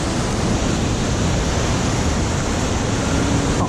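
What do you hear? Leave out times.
Ocean surf breaking and washing over a rock ledge: a loud, steady rush of whitewater.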